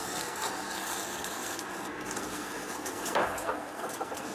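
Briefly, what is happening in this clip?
Large metal lathe turning a heavy steel workpiece: a steady hiss of machining with a faint hum, broken by two sharp metallic clanks.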